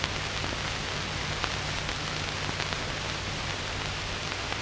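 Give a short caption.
Steady hiss and low hum of an old 16mm film soundtrack, with a few faint clicks scattered through it.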